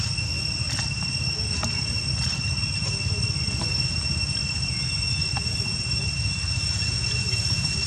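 Steady, unbroken insect trill at one high pitch, over a steady low rumble, with a few faint scattered clicks such as dry leaves being crunched.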